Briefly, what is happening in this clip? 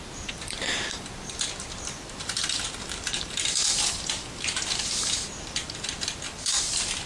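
Typing on a computer keyboard: irregular runs of key clicks broken by short pauses.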